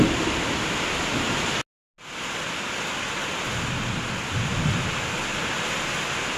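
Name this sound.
rain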